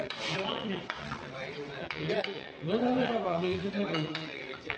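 Plates and cutlery clinking on a restaurant table as dishes are handled, with a few sharp clinks. Voices talk over it, loudest about three seconds in.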